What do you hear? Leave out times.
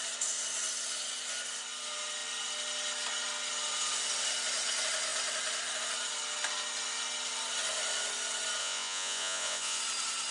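Bandsaw running with a steady motor hum, its blade cutting lengthwise through a thick block of timber fed by hand.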